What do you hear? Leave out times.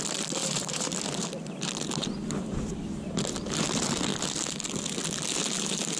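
Thin plastic bread bag crinkling and rustling close up as hands open it and pull out a bread roll.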